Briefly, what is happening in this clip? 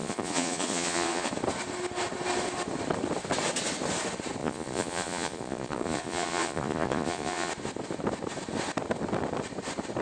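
Freight train of covered goods wagons passing close by: steady rumble and clatter of wheels on the rails.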